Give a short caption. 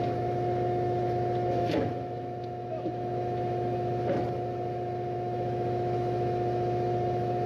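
Skid-steer loader running steadily from inside the cab.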